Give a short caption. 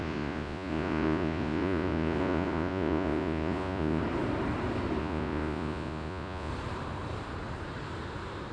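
Jet airliner on landing approach.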